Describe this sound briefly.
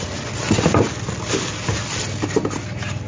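Plastic wrapping (a low-density polyethylene bag) crinkling and rustling as it is handled around a boxed sandwich maker, with a few louder knocks from handling.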